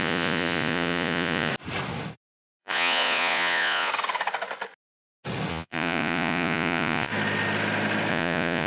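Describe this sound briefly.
Diesel tractor engine running steadily, heard in several short pieces with abrupt cuts and brief silences between them.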